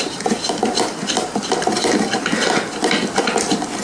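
Small, irregular plastic clicks and ticks as the thumbscrew on a GoPro housing mount is twisted loose, hard plastic parts knocking together under the fingers.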